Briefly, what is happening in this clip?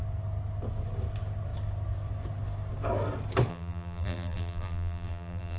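Steady hum of a hot air rework station's blower, with a constant whining tone. Over it come clicks and knocks as the metal helping-hands clamp and the phone are handled.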